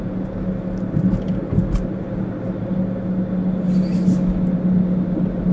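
Steady low hum and rumble of a car driving, heard from inside the cabin, with a few faint clicks.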